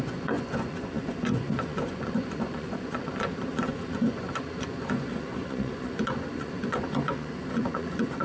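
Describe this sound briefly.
Light, irregular metal clicks and taps of a half-inch wrench and flathead screwdriver working a bolt and square nut loose on a stock cowl vent linkage.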